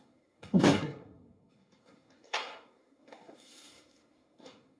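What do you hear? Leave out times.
Clunks of metal tools and engine parts being handled and set down on a wooden workbench.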